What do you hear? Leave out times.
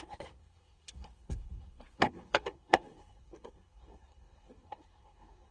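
Ratchet wrench working a tight 13 mm top bolt loose at the Jeep Wrangler's windshield frame.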